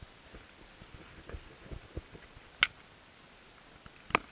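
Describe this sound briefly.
Scattered sharp clicks and knocks.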